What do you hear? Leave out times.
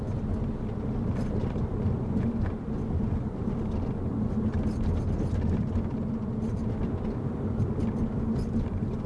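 Cabin noise inside a moving Scion tC.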